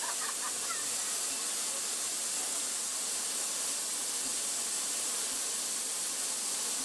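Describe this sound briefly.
Steady hiss from an SBF Turbo Drop tower ride as its gondola of seated riders comes down toward the ground.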